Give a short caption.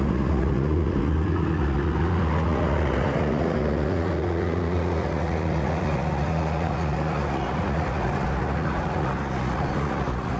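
Road traffic heard from a moving bicycle.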